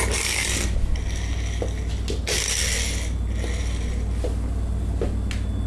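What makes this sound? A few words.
toy car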